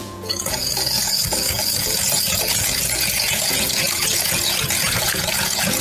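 Wire whisk beating egg yolks and sugar in a glass bowl, starting about half a second in: wet stirring with a fast run of clicks from the wires against the glass.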